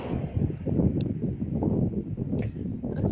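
Wind buffeting a phone's microphone: a short hiss, then an irregular low rumble, with faint clicks of the phone being handled as it is turned around.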